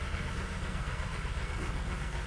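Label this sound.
engine cranking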